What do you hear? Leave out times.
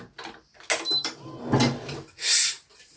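Badminton racket stringing work with BG80 string: a few heavy clunks.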